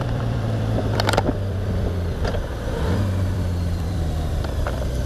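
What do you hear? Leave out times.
Honda Gold Wing motorcycle's engine and exhaust running at a steady cruise, heard from beside the rear wheel, with road noise from the car tyre fitted there.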